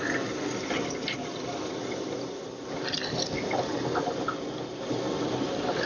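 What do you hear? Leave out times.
Drill press with a hollow-chisel mortising attachment running, its square chisel and bit plunging into walnut to cut a mortise, with scattered clicks as chips are cleared.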